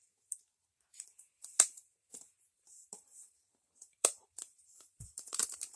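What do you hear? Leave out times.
Cardboard and plastic toy packaging being handled and pulled open by hand: scattered sharp clicks and crackles.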